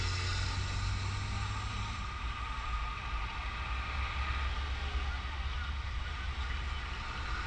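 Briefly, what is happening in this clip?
Road traffic passing close by: heavy trucks and a minibus going past over a steady low hum.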